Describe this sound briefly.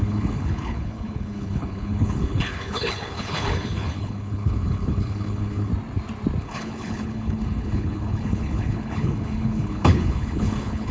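Mack automated side-loader garbage truck working at the curb. Its engine runs steadily and changes revs.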